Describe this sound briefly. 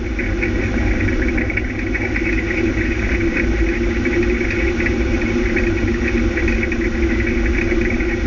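Off-road vehicle's engine running steadily under way, heard from an onboard camera on the vehicle, with no big changes in revs.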